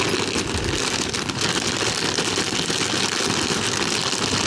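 Small clear plastic bag crinkling as hands rummage in it: a dense, continuous stream of fine crackles that starts abruptly.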